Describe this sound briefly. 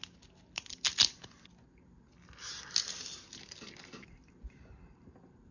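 Food being bitten and chewed, with a few sharp crackles and two longer crunching stretches.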